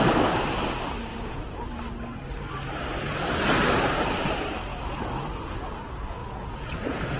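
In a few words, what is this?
waves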